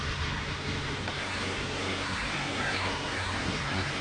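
Outdoor ambience on a camcorder microphone: a steady noisy wash with low wind rumble that swells and drops, and faint voices of people in the distance.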